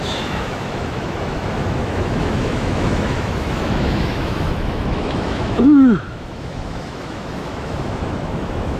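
Sea surf crashing and washing over rocks below a cliff, with wind on the microphone. About six seconds in comes one short, loud sound that falls in pitch, after which the surf is quieter.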